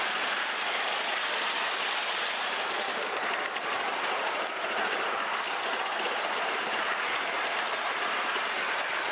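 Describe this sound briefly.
3.5-inch gauge live-steam LBSC Maisie (GNR Atlantic) locomotive running along a miniature railway track, heard from close behind: a steady rush of exhaust and wheels on the rails.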